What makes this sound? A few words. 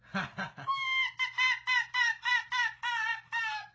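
canine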